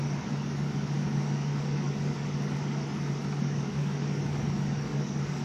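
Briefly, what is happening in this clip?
Steady cabin drone of a jet airliner taxiing, with a constant low hum from its engines running at low power, heard from inside the cabin.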